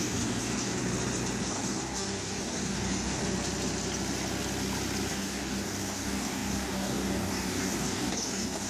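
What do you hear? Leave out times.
Heavy diesel engines of a Caterpillar D5K crawler bulldozer and a hydraulic excavator running under load, their engine notes shifting in pitch now and then as the machines work.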